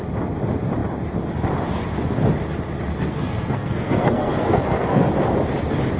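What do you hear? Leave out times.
Wind buffeting the microphone of a moving vehicle, noisy and gusting, over a steady low engine hum.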